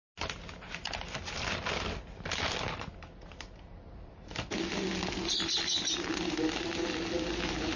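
Plastic laundry-detergent pouch crinkling and rustling as it is handled, with sharp crackles. About five seconds in, a steady low hum starts under the rustling.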